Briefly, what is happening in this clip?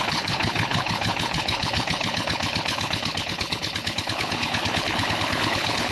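Stationary diesel engine running a water-lift pump with a rapid, even beat, and water gushing from the outlet pipe into a tank of water with a steady splashing rush.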